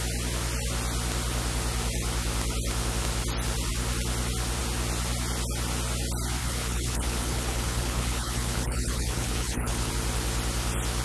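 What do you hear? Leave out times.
Steady electrical hiss of static with a low mains hum underneath, unchanging throughout.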